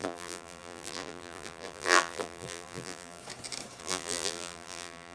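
A cardboard box being opened by hand: the flaps and tabs scrape and rustle as they are pulled free, in several short bursts, with the loudest rip about one and a half seconds in.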